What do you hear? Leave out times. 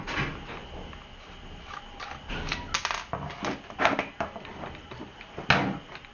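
Plastic housing of a Stanley angle grinder being handled and twisted apart by hand: irregular clicks and knocks.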